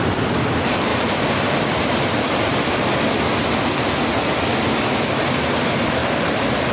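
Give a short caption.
Rushing water of a rocky mountain stream, a loud, steady hiss.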